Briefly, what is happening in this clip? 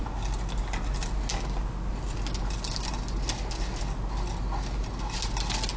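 Scattered light clicks and knocks as a plastic instrument enclosure and its metal probe and wires are handled and fitted together, over a steady low hum.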